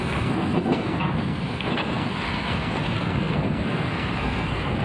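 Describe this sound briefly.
A DAMRI coach's diesel engine running as the bus drives slowly past at close range and pulls away, over steady wind noise on the microphone.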